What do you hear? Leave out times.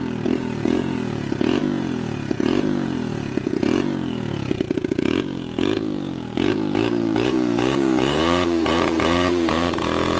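Turbocharged Loncin four-stroke pit bike engine revved by hand, its pitch rising and falling again and again.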